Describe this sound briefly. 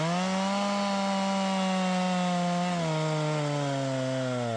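Two-stroke petrol chainsaw at full throttle cutting through a thick log. The engine note holds high through the long cut.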